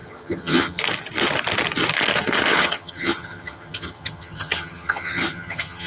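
Crinkling of an empty Hot Cheetos plastic chip bag being handled, an irregular scatter of short crackles.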